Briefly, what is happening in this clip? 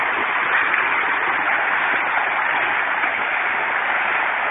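Steady rushing of floodwater, an even wash of noise without breaks.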